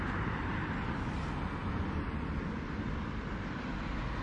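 Steady low rumble with a hiss of outdoor background noise, with no distinct events.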